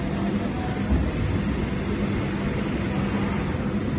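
Electric hospital bed's actuator motors running steadily with a low hum as the whole bed is raised.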